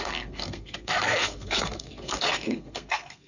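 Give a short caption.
Tough outer bracts of a banana blossom being pulled and snapped off by hand.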